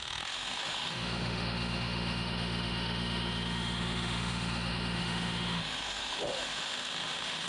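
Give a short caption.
Preet tractor's diesel engine running under load as the tractor, stuck in wet mud, tries to drive out.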